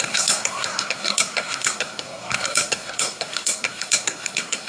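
Metal spoon stirring coffee in a ceramic mug, clinking against the inside of the mug in rapid clinks, about four or five a second, with a brief pause about halfway through.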